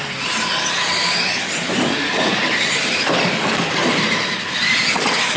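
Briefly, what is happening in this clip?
Radio-controlled monster trucks launching and racing on a concrete floor.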